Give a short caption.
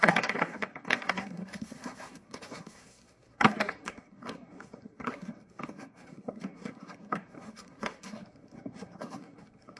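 Pokémon trading cards being handled and sorted on a table.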